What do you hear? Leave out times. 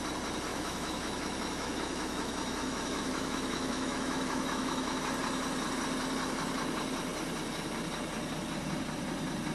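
Sinotruk Howo Max tractor head's diesel engine idling steadily, heard from inside the cab.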